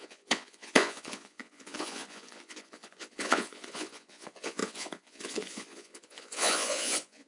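Cardboard firecracker box being opened and handled: crinkling and tearing of card and paper with a few sharp knocks, and a longer tearing, scraping stretch near the end as the 12-shot cake is slid out of its box.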